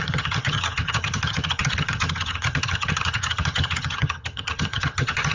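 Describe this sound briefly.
Fast continuous typing on a Drevo Gramr mechanical keyboard with tactile Outemu Brown switches, doubleshot OEM keycaps and lubed stabilizers: a dense run of key clacks.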